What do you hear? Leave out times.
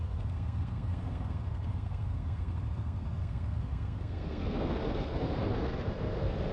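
Linhai 500 Promax ATV engine running on the move, with low wind rumble on the microphone.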